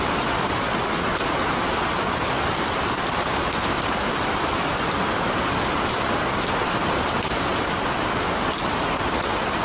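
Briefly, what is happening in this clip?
Steady rain, an even hiss with scattered small drop taps, used as the masking bed of a subliminal track.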